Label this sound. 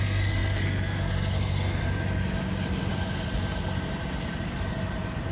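train and traffic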